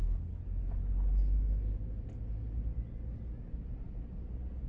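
Wind buffeting the microphone as a steady low rumble, with a few faint distant clicks. At the very end comes one sharp crack: a baseball bat hitting the pitched ball.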